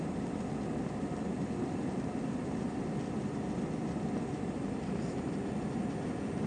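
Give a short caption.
Steady cabin noise inside an Airbus A320-family airliner climbing after takeoff: a low, even drone of jet engines and airflow with a faint steady hum.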